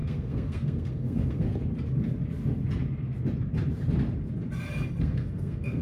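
Interior of a moving train carriage: a steady low rumble of the running gear, with repeated clicks of the wheels over the track.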